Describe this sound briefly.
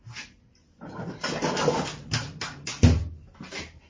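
Household handling noises.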